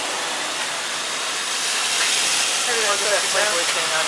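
Electric box fan running with a steady rush of air, getting a little louder about halfway through. Faint voices in the background.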